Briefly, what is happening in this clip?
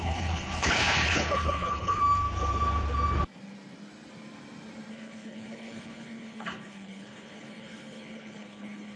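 Forklift engine running steadily, its pitch rising and falling a little, while it holds a tall wooden crate high on the mast.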